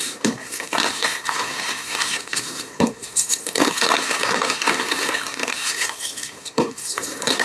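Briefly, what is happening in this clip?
Gym chalk blocks coated in colored powder and glitter being broken and crumbled by hand: irregular crisp cracks and crunches, with the dry rustle of powder rubbing between the palms.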